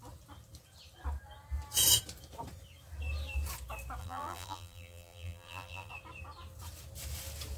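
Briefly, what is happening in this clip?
Chickens clucking.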